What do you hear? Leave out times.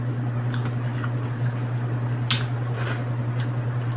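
Close-up eating sounds: chewing and soft mouth clicks while food is picked up by hand.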